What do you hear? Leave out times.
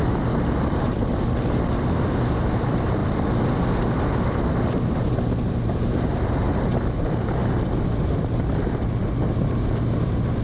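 Motorcycle engine running steadily at cruising speed, with a constant low hum and heavy wind rush over the microphone.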